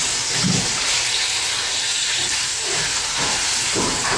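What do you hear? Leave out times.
Chicken pieces sizzling in hot oil in a stainless steel skillet, a steady frying hiss.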